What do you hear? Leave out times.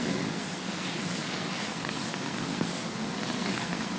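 A long-haired domestic cat purring faintly and steadily while it is massaged by hand, content.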